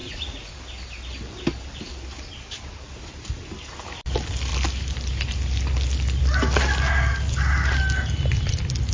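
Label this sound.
chicken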